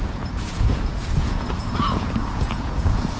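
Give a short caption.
Footsteps and small clicks of walking on a tarmac path, with a steady low rumble.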